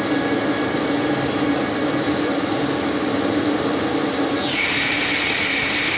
La Friche - Exterieur / Tentative - Ventilateur stradis Friche Orgeval, 51100 Reims, France
Le ventilateur Stradis